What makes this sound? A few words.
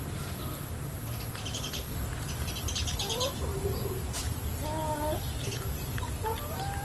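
bird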